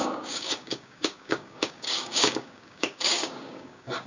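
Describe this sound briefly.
Irregular clicks, taps and rattles from a plastic spring-loaded desoldering pump being handled.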